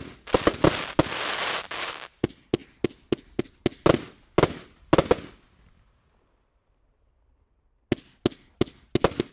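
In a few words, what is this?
firework cake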